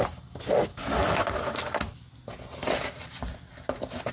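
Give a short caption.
Flat shoelaces being pulled out through the metal eyelets of a white leather sneaker by gloved hands.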